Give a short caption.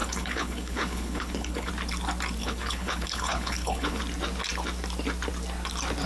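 Eating sounds: chewing and scattered small clicks and scrapes of a metal fork on a plate while pulling meat off an air-fried chicken drumstick.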